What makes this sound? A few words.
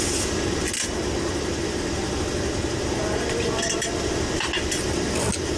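brake hardware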